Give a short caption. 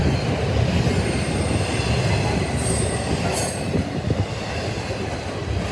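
Double-stack intermodal container train passing close by: a steady noise of steel wheels on rail and rattling well cars.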